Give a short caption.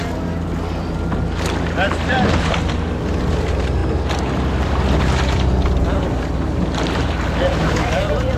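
Quad sculling boat under way: the oars work the water in a steady stroke rhythm.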